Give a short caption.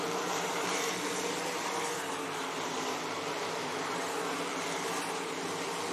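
A pack of 305 sprint cars racing on a dirt oval, their 305-cubic-inch V8 engines running loud and steady. The engine notes rise and fall slightly in pitch as the cars circle the track.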